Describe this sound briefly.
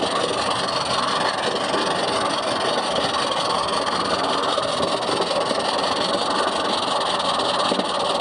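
A 16 mm scale live-steam garden railway train running, heard close up from on board: a steady hissing, rushing noise with no clear beat.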